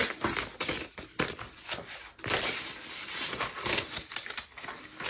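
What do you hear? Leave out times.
Canadian polymer banknotes and cash envelopes being handled.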